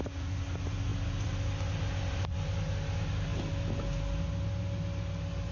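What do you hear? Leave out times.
Engine of a modified off-road truck revving hard under load in mud.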